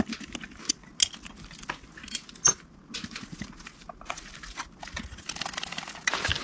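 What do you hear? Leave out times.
Scattered small metallic clicks and taps with bits of scraping and rustling: a hand tool working the top-cover screws of a Solex Kadron carburetor, tightened in sequence, while the part is handled on the bench.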